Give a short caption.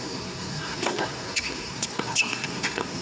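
Tennis rally on a hard court: racket strikes and ball bounces heard as scattered sharp knocks, with a few louder clicks close to the microphone, over a steady high insect drone.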